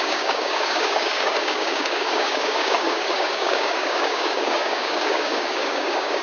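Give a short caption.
Steady rushing and splashing of water as a herd of long-horned cattle wades through shallow water.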